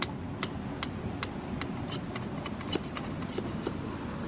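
A large knife chopping at a wooden stick: sharp, even strokes about two or three a second, over a steady low rumble.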